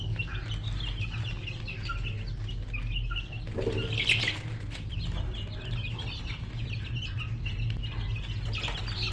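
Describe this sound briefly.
Birds chirping in quick, continuous short calls, with chickens clucking, over a low steady hum.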